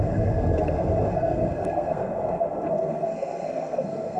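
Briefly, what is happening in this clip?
Scuba diver breathing through a regulator, heard underwater.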